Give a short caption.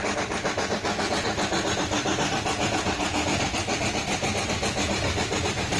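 Steam locomotive working hard with a heavy freight train, its exhaust beating in rapid, even chuffs with steam hissing.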